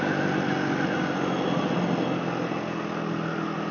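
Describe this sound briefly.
125cc motorcycle engine running at steady road speed.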